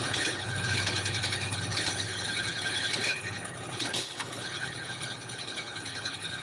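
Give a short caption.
Flywheel-driven mechanical punch press perforating a steel sheet.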